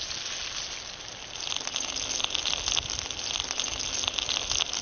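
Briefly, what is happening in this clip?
Slices of raw meat sizzling in hot oil in a small frying pan over a wood fire, as pieces are laid in with tongs.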